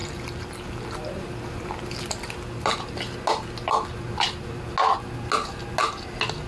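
Metal spoon scraping thick yeast mixture out of a plastic measuring cup into a glass bowl of flour. From about three seconds in it clicks against the cup and bowl, roughly twice a second.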